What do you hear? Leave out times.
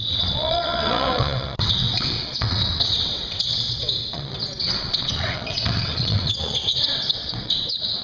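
A basketball bouncing on a hardwood gym floor during full-court play, with players' voices calling out, all echoing in a large gym.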